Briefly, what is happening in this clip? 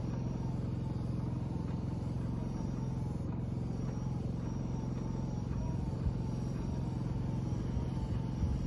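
Small portable generator engine running steadily at a constant speed, powering an airless paint sprayer.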